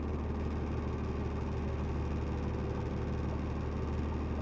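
A fishing boat's engine idling, a steady low hum that does not change.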